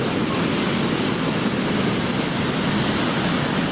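Ocean surf breaking on the beach, with onshore wind on the microphone: a steady, even rush of noise.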